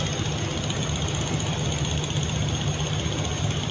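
A river passenger launch's engine running steadily while under way, a constant low drone with a thin steady high whine above it.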